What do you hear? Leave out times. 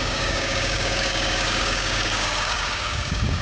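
1993 Honda Acty HA4 kei truck's small three-cylinder engine idling.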